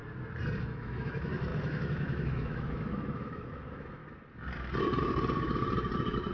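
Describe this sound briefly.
Crocodile growling: four long, rough, low rumbling calls with short breaks between them.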